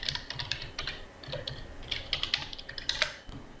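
Typing on a computer keyboard: a quick, irregular run of key clicks that stops shortly before the end.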